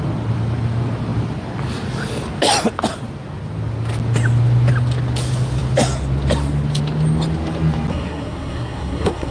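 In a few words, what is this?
traffic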